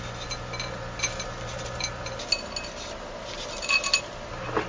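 A few light clinks and taps of small hard objects being handled, scattered irregularly, over a faint steady low hum.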